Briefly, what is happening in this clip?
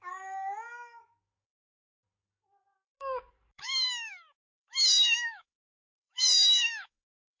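Domestic cat meowing over and over, about fifteen separate meows with silent gaps between them.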